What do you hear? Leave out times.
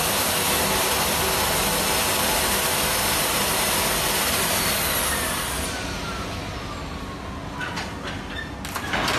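Vacuum pump of a vacuum skin-packaging machine starting suddenly and running with a steady rushing hiss as it pulls the plastic film down over the circuit boards.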